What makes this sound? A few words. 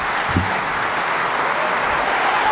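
audience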